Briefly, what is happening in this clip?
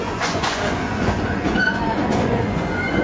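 Narrow-gauge park railroad train rolling along, heard from an open passenger car: a steady rumble and rattle of the wheels and car.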